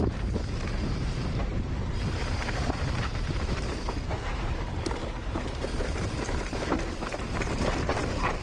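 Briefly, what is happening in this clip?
Wind buffeting the microphone on a mountain bike ridden fast down a dirt trail, with the bike rattling and clattering over the rough ground throughout.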